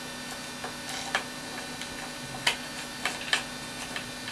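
Several irregular sharp metallic clicks and ticks as a hand driver tightens bolts and fiddles with hardware in a model helicopter's frame, mounting the lipo tray, over a steady electrical hum.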